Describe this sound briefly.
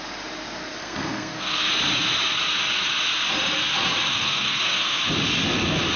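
Steady hiss of air from a London Underground battery-locomotive engineering train standing at the platform.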